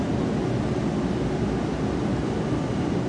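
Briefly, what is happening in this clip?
Steady industrial drone of a factory floor: an even mechanical rush with a faint high whine over it, unchanging throughout.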